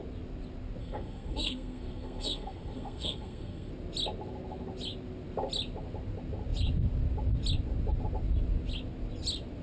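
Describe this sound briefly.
Sparrows chirping over and over in short, high falling notes, while their pecks at a piece of baguette clamped in a tent guy line carry through the line and tent pole as rapid knocks and a few dull thumps, sounding unnaturally loud.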